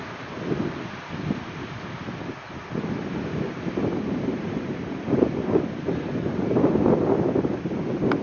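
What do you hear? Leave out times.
Gusty storm wind blowing across the microphone.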